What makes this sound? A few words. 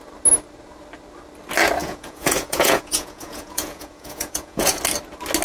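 handling noise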